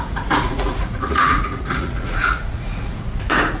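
Metal knife tip scraping and jabbing at the peel-off seal on the mouth of a plastic milk bottle, a handful of sharp clicks and scrapes spread over a few seconds; the seal is stubborn and hard to open.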